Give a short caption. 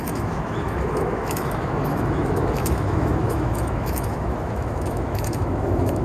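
A person walking with a handheld phone: irregular light clicks and jingles over a steady low rumble.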